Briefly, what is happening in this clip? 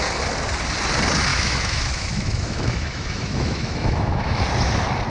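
Wind buffeting a body-worn camera's microphone during a fast snowkite run, a steady rushing noise with a constant high hiss from the ride over the snow.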